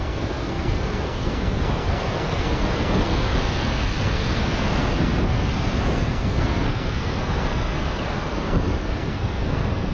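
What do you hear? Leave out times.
Rough sea surging and breaking on shore rocks, with wind buffeting the microphone: a loud, steady rushing noise, heaviest in the lows.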